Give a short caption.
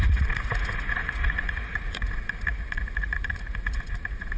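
Mountain bike riding fast down a dirt forest trail: steady rumble and rattle from the tyres and bike on the rough ground, with wind on the microphone.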